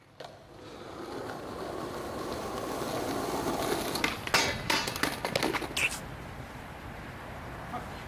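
Skateboard wheels rolling on concrete, growing louder as the board approaches, then a quick run of sharp clacks and clatters about three and a half to five and a half seconds in as the board is popped and comes down. The board ends up upside down on the ground, so the clatter is a bailed trick.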